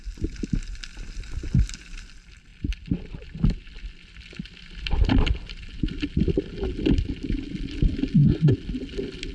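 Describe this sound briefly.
Underwater recording from a camera housing: scattered sharp clicks and knocks over a steady hiss of water noise.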